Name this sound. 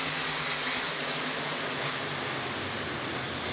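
monster truck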